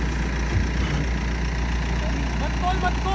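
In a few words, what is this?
car engine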